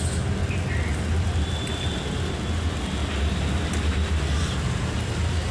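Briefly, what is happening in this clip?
Steady low background rumble.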